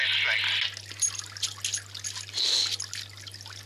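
Hiss-laden speech from a two-metre FM radio's speaker, stopping under a second in, then a short burst of static about two and a half seconds in, over a steady low hum.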